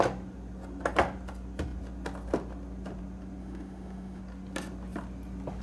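Scattered light clicks and crinkles of a carded action figure's cardboard backing and plastic blister being handled and turned over, over a steady low hum.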